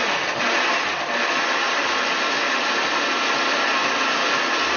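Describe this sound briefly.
Countertop blender motor running at speed, blending garlic and onion.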